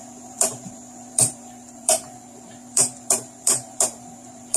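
A relay on an eight-channel relay module clicking on and off nine times at an uneven pace, over a faint steady hum. The relay is the switch that turns the mower's petrol engine on and off from the radio transmitter.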